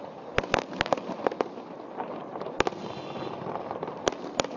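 Aerial fireworks shells bursting in the distance: a string of sharp bangs at irregular intervals, several in quick succession in the first two seconds and a few more near the end, over steady background noise.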